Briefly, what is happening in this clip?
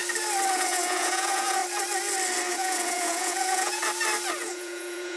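Angle grinder with a wood carving disc grinding into a walnut slab: a steady motor whine under coarse rasping of the disc on the wood.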